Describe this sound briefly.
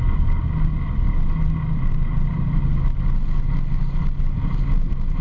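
Yamaha YFZ sport quad's engine running steadily at cruising speed, heard from the handlebars, with road noise from the tyres on gravel.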